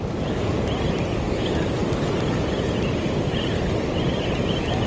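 Surf breaking and washing over a rocky shore in a steady rush, with wind buffeting the microphone.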